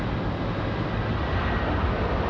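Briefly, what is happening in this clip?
Boeing 747-400 freighter's four jet engines at taxi power: a steady jet rumble and hiss with a faint high whine.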